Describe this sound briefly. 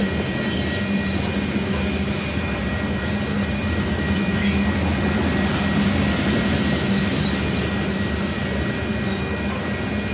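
Loaded covered hopper cars of a freight grain train rolling past at speed: a steady, unbroken rumble and clatter of steel wheels on rail, with a thin high tone held over it.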